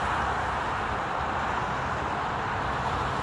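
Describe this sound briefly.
Interstate highway traffic: a steady rush of tyre and road noise from many passing vehicles, with the low engine hum of individual vehicles rising and fading now and then.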